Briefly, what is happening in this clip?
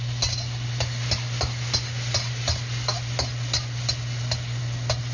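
Minced garlic and crushed red peppers sizzling in sesame oil in a wok.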